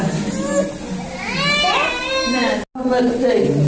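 A baby's high-pitched vocalising, with rising and falling coos or whimpers, over women's quiet talk. The sound drops out abruptly for a moment about two and a half seconds in.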